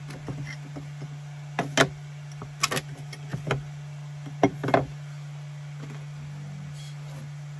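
Ceramic tiles being lifted, slid and set down on a plywood board: a series of short knocks and scrapes, the sharpest about one and a half, two and a half and four and a half seconds in, over a steady low hum.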